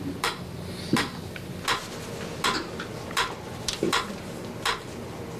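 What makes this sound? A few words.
metronome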